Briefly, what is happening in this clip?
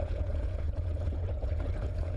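Boat engine heard underwater as a steady low hum, with water rushing over the camera housing.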